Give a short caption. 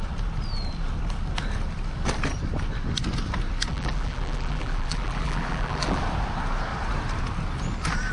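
Steady wind rumble on the microphone of a camera on a moving bicycle, with traffic going by on the road alongside.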